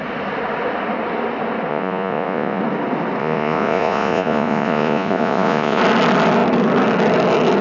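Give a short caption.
Sukhoi Su-27P jet fighter's twin turbofan engines passing close.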